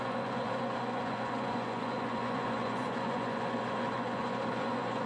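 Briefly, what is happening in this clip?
Monarch engine lathe taking a turning cut on a steel spindle with a carbide insert: a steady gear whine from the running machine under the hiss of the cut.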